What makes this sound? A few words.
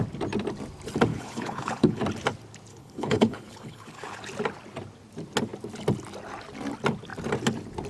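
rowboat oars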